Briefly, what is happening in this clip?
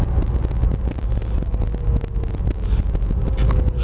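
A car driving, heard from inside the cabin: a steady low rumble of engine and road noise.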